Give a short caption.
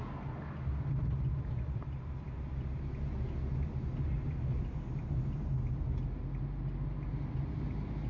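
Car interior noise while driving: a steady low rumble of engine and tyres on the road.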